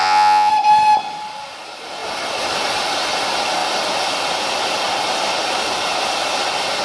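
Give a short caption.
Steam hissing steadily from GWR Manor class locomotive 7822 Foxcote Manor.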